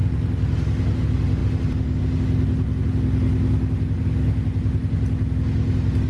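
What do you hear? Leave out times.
Race car engine idling steadily and loudly, a deep even rumble with a rapid pulse.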